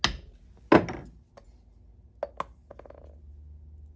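Two sharp blows struck on a steel hand punch held upright on a piece of leather, the second louder and ringing briefly. A couple of light metallic clicks and a short rattle of small parts follow a little later.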